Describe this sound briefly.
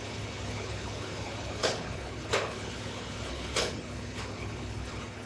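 Steady low drone of a rotational-moulding machine turning a plastic water tank mould over gas burners.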